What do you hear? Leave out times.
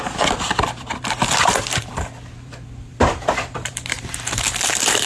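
A cardboard trading-card hanger box being torn open by hand and the cards' plastic wrap crinkled and pulled off, with sharp clicks and rustles.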